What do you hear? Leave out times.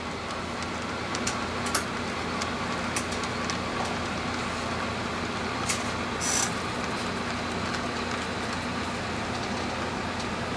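HO scale model train cars rolling along the track: a steady hiss and hum of wheels on rail.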